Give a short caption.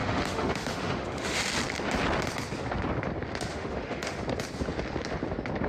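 Fireworks and firecrackers going off in a dense, unbroken run of sharp bangs and crackles over a constant rumble.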